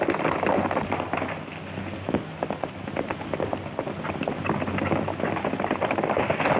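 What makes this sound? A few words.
horse hooves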